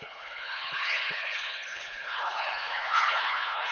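Volleyball rally in a gymnasium: a few sharp hits of the ball against hands and arms, with players and spectators calling out faintly in the hall.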